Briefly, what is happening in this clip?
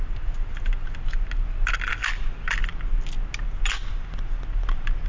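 Small metal clicks of 9mm rounds being pressed into a Hi-Point C9 pistol magazine.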